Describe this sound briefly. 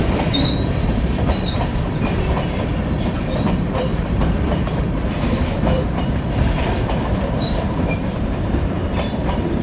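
Vermont Railway freight cars rolling past: a steady rumble of steel wheels on the rails.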